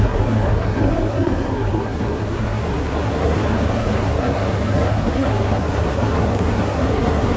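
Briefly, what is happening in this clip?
A ship's engine running with a steady low drone, with wind noise on the microphone.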